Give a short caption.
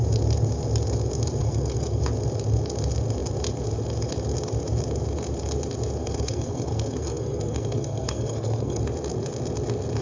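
Gas-shielded flux-cored arc welding: a cap pass with Bohler Diamondspark .045 flux-cored wire under 75/25 argon-CO2 at 24 volts and 360 wire feed speed. The arc gives a steady, continuous crackle and hiss with spatter.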